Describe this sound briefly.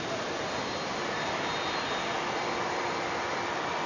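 Airbus Beluga A300-600ST's General Electric CF6 turbofans running.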